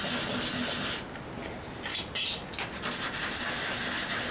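A square of thin aluminium drinks-can metal being rubbed down on a cutting mat to take off the burr around a freshly poked pinhole: a steady scratchy rubbing. The rubbing stops about a second in, a few sharp scrapes and taps follow as the piece is turned over, and then the rubbing starts again.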